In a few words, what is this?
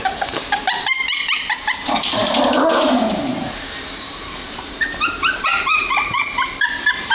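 puppy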